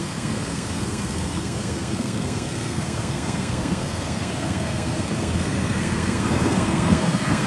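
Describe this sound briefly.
Motorbike engine approaching along a road, rising steadily in loudness over a hiss of outdoor background noise.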